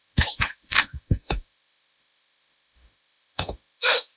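Computer keyboard typing: a quick run of about seven keystrokes, a pause of a couple of seconds, then a few more keystrokes near the end.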